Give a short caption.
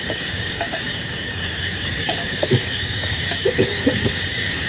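Crickets trilling in a steady, high, continuous night chorus.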